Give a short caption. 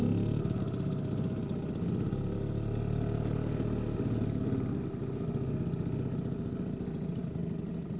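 Small outboard motor on an inflatable boat running steadily at trolling speed.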